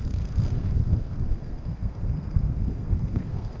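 Wind buffeting the microphone, a steady low rumble, over the sound of the river around a wading angler. A faint rapid ticking runs through the middle.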